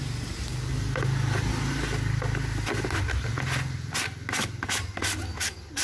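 Yellow plastic screw cap being fitted and screwed down onto a knapsack sprayer tank: a run of sharp clicks and scrapes in the second half, over a steady low rumble.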